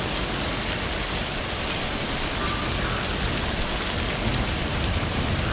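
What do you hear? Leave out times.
Steady rain falling, an even hiss of drops pattering on the ground.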